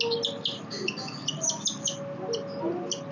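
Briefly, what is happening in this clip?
Young cockatiel giving rapid, high-pitched raspy chirps in quick runs with short pauses while it is hand-fed from a spoon, the food-begging calls of a chick at feeding.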